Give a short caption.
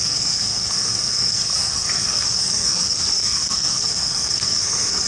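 Spring water trickling thinly over rocks, under a steady high-pitched drone of insects.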